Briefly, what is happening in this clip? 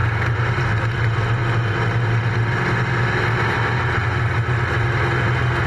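Racing buggy's engine running hard at a fairly steady pitch, heard from a camera mounted on the car.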